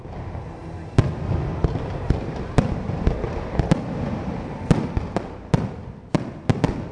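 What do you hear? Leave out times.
Aerial fireworks shells bursting in a dense string of sharp bangs and crackles.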